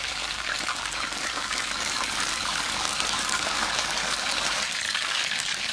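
A whole batter-coated chicken deep-frying in hot oil in a cast-iron pot: a steady, dense sizzle of bubbling oil with fine crackles. This is the first fry of a double fry, meant to cook the chicken evenly through.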